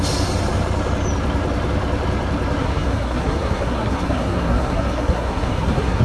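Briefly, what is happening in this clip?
1989 Freightliner FLD120 dump truck's diesel engine running steadily while the hydraulic hoist raises the dump bed.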